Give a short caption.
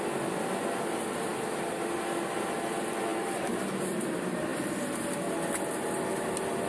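Suzuki Swift Sport's four-cylinder engine heard from inside the cabin, running hard at high revs.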